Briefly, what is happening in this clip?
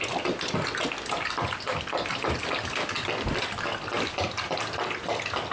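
American Staffordshire terrier puppies scrambling about, their claws clicking and scratching on a hard floor and crinkling the paper puppy pads.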